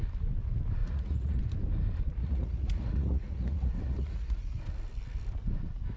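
Orbea Oiz mountain bike ridden fast over bumpy dirt singletrack, heard from a camera on the handlebars: a steady low rumble of wind on the microphone and trail vibration, with many small clicks and knocks from the bike and mount rattling over the ground.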